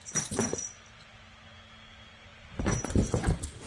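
The beads on a cat's wand toy rattle and click in two bursts, about half a second in and again near the end. The second, longer burst carries dull thumps as the cat pounces on the toy.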